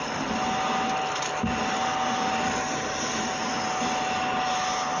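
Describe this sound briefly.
Small battery-powered mini vacuum of an electric pencil sharpener running steadily with a thin whine, sucking up pencil shavings from a tabletop.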